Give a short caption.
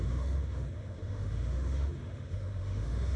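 Bulldozer's diesel engine running under load.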